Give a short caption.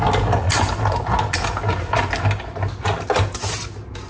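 Hand-cranked die-cutting machine rolling a plate sandwich of metal dies and cardstock through its rollers: a run of irregular mechanical clicking and rumbling.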